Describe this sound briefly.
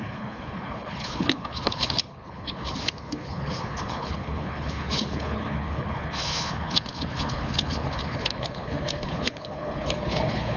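Hands working a corrugated plastic wiring-harness conduit into place, with repeated clicks and rustles of plastic.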